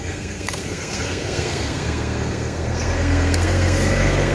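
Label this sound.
vehicle engine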